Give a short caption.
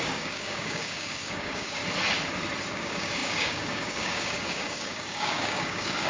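High-pressure water jet hissing steadily as it sprays a motorcycle being washed.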